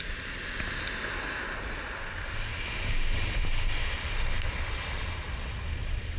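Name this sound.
ocean waves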